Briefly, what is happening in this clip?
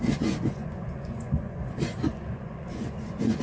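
Chinese cleaver slicing raw pork shoulder on a cutting board.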